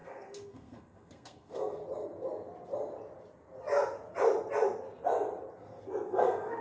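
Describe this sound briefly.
Dogs barking in shelter kennels.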